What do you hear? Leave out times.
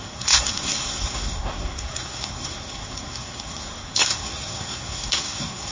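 Branches being cut while a tree is pruned: about five sharp snaps at uneven spacing.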